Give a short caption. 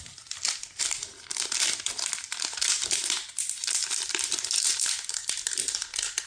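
A 1991 Leaf baseball card pack wrapper being crinkled and picked open by hand.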